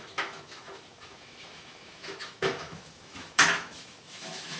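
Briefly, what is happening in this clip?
Clicks, taps and knocks of parts being handled and fitted inside a computer case.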